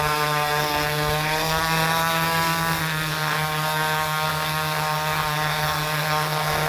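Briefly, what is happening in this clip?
H4 680 multirotor drone's motors and balanced propellers running in a hover, a steady buzzing drone with several tones that drift up and down together as the motor speeds adjust.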